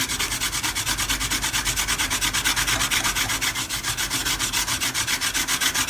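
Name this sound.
wire brush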